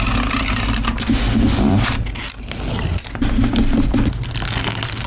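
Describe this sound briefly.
Close-up paper-craft handling: printed stickers peeled off their backing sheet with tweezers, with paper rustling and crinkling and light scrapes and taps as the stickers are pressed down onto a journal page.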